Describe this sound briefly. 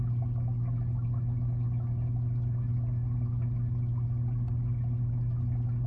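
Steady low hum and constant water rush inside an aquarium, heard through a camera sitting underwater in the tank. The level stays even throughout.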